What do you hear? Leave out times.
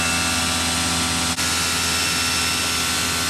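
Bosch AQT 35-12 electric pressure washer running steadily on its high-pressure jet nozzle: a constant motor and pump hum and whine under the hiss of the water jet.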